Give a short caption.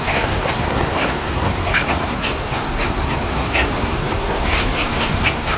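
Two small dogs yipping in rough play, many short, high-pitched yelps in quick irregular succession.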